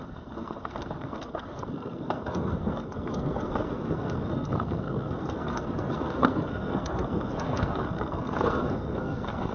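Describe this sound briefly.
Mountain bike riding down a rocky singletrack, heard from a chest-mounted camera: wind rushing over the microphone, tyres crunching over dirt and stones, and sharp knocks and rattles from the bike as it hits rocks.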